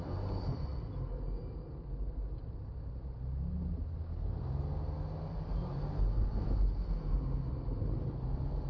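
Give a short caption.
Jeep Wrangler Rubicon engine revving up and falling back as it climbs and crests sand dunes, heard through a hood-mounted camera with wind rushing over the microphone.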